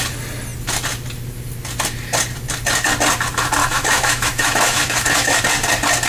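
Salt being shaken out of a canister into a cup: a dry patter of grains that is faint at first and turns into a quick, steady run of ticks about two and a half seconds in.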